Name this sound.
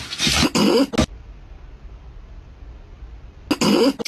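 water tap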